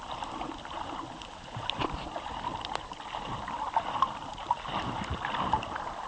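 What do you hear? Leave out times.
Underwater water noise picked up by a submerged camera.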